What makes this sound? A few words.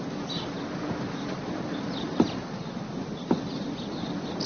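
horse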